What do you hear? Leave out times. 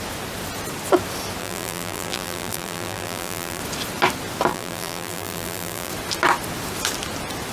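Irregular sharp metal clicks and knocks as tools and parts of a power steering valve are handled and set down on a wooden workbench.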